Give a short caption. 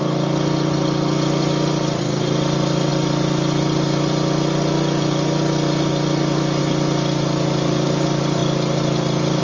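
Commercial lawn mower engine running steadily at speed.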